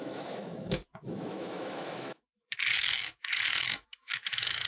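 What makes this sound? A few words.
magnetic balls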